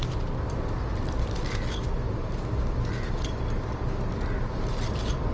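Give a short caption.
Small plastic GoPro Hero 9 base mounts and their packaging being handled and set down on a plastic table.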